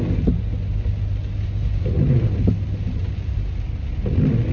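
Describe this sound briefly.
Inside a moving car in the rain.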